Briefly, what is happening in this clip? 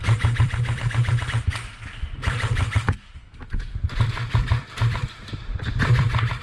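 Airsoft guns firing in several rapid full-auto bursts, the fast clicks of the shots over the hum of the gun's motor and gearbox.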